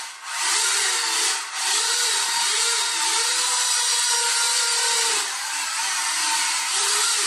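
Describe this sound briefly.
Small electric gear motors of a toy four-wheel RC car chassis whirring as it drives, pitch rising and falling as it speeds up and slows.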